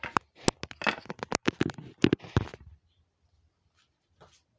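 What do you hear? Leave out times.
Close handling noise from a phone being held and moved about.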